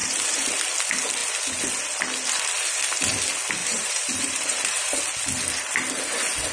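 Chopped onions and green chillies sizzling steadily in hot oil in a kadhai as they are sautéed toward brown, with a spoon stirring and scraping through them and giving short light taps against the pan about once a second.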